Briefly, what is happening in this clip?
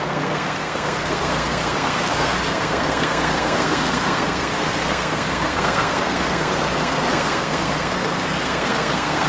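The flooded DuPage River rushing steadily past: a continuous, even wash of fast-moving floodwater.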